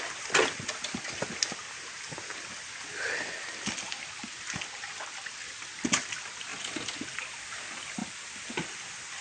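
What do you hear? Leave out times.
Footsteps crunching over dry leaves, twigs and stones, irregular clicks and crackles, over a steady background hiss.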